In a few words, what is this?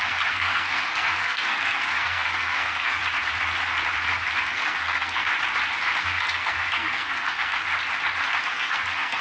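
applause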